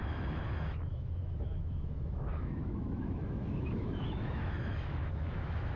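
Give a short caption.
Steady wind rushing over the microphone of a hang glider's wing-mounted camera in flight, a heavy low rumble throughout. Faint high-pitched sounds come and go a few times over the top.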